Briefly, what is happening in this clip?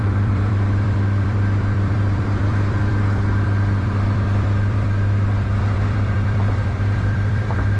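A car cruising at a steady highway speed: an even, unchanging engine drone with road noise.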